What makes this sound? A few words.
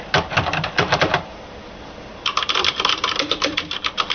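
computer keyboard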